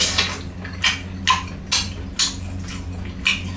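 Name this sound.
chewing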